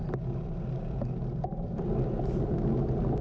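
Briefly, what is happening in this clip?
Wind buffeting the microphone and bicycle tyres rolling over gravel during a gravel-road ride.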